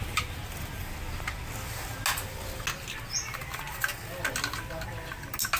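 Scattered light clicks and small knocks of hard plastic as a toy pistol's plastic shell is handled and pried apart, with one sharper snap a little past two seconds in and a quick run of clicks near the end.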